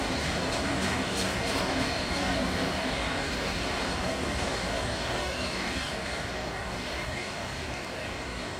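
A line of BNSF diesel-electric locomotives passing close by at the head of a freight train, their engines running over a steady rumble of wheels on rail. The engine tone fades about three and a half seconds in as the last units go by, leaving the wheel and rail noise of the container cars.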